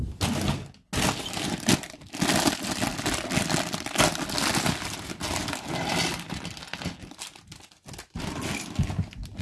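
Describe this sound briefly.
Thin clear plastic bag crinkling and rustling as it is handled and opened, with small hard plastic toy parts clicking and knocking against each other and the table.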